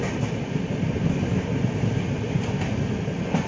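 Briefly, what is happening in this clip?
Passenger train running along the track, heard from inside a coach at an open window: a steady rumble of wheels on rails with scattered clicks over rail joints. A high whistling tone comes and goes several times.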